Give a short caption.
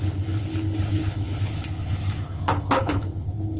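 Egg and flatbread frying in a non-stick pan, sizzling under a steady low hum, while a metal spoon clinks and scrapes against the pan a number of times, with a few sharper knocks standing out.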